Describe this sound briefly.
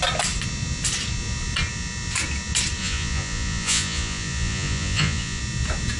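A dozen or so light, irregular metallic clicks and taps as a steel straight edge and feeler gauge are moved and poked along the aluminium deck of a Ford 4.6 2V cylinder head, checking the gasket surface for warpage. A steady electrical hum runs underneath.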